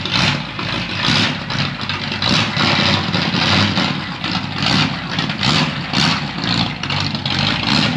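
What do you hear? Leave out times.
Ford 59AB flathead V8 on straight pipes, firing up and running rough.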